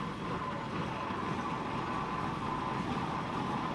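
Steam traction engine running under way, a steady mechanical rumble that grows slightly louder, with a thin steady tone above it.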